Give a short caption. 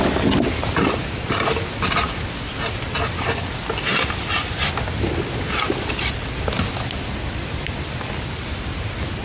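Insects chirping in a steady, high, pulsing trill.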